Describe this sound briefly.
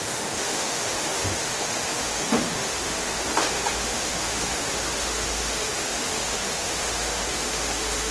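Tap water running steadily into a bowl of blackberries in a steel sink, rinsing the berries.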